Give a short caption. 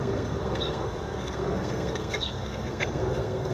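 Steady rumble of city traffic.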